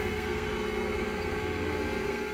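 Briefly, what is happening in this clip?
Versatile 365 tractor's Cummins diesel engine running steadily under light load, heard from inside the cab while the tractor drives slowly, with a steady whine over the low engine note.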